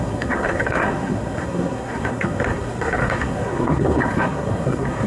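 Metal pipe union nut being turned by hand on its threads on galvanized steel pipe, giving faint, irregular small clicks and scrapes.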